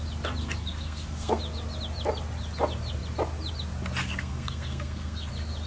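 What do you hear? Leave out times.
Birds calling outdoors: a quick run of short high chirps with scattered sharper calls, over a steady low hum.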